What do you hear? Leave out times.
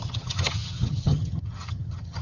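Small scissors snipping through packing-tape-covered paper stickers, with the plastic sheet crinkling as it is turned and handled. A steady low hum runs underneath, and there are a few sharper clicks.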